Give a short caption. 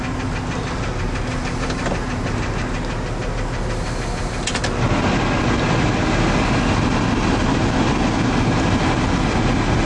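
1993 Ford F-150's engine idling steadily, heard from inside the cab.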